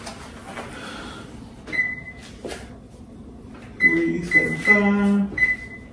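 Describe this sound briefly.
Oven control panel beeping as the temperature is keyed in for preheating to 375: one short high beep.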